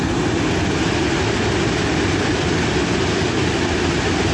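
Steady rush of river water pouring over a concrete causeway, a deep, even noise with no breaks.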